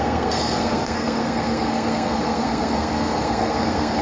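Low-amperage DC TIG welding arc on thin Inconel 625 tubing, running at about 22 amps with a thoriated tungsten and argon shielding gas. It makes a steady hiss with a low hum, and there is one click about a second in.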